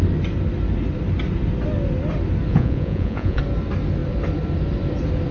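Steady low roar of an Airbus A320-family jet airliner in flight, heard inside the cabin by the wing, with a thin steady hum over it and a few faint ticks.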